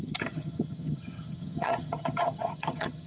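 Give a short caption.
Plastic bucket and lid knocking and clicking as they are handled.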